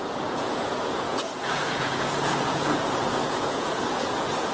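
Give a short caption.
Steady mechanical rumble and rattle of a multi-layer plywood hot press and its panel loader running.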